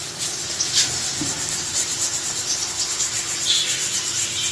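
Maize flour being rubbed by hand through a steel mesh sieve: repeated scratchy rubbing strokes of fingers and flour on the mesh.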